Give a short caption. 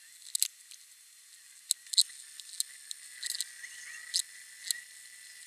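Pencil scratching on paper in short, irregular strokes and taps, over a faint steady high tone.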